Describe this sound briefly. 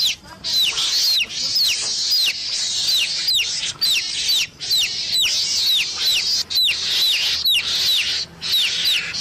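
Mongoose lure call played back.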